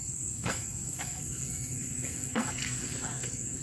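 Steady high-pitched insect chirring, typical of crickets, with two sharp knocks about two seconds apart.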